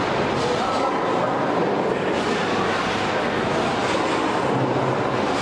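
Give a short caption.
Busy bowling alley ambience: a steady hubbub of many voices mixed with the rumble of bowling balls rolling down the lanes.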